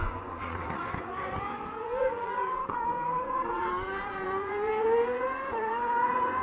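A 2013 Formula 1 car's 2.4-litre V8 at high revs, accelerating out on the circuit: its high-pitched note climbs steadily and drops sharply at each upshift, three times.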